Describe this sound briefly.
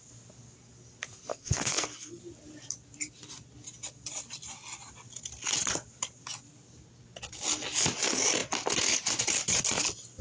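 A hand-made paper blind bag being torn open and crinkled, in rustling bursts.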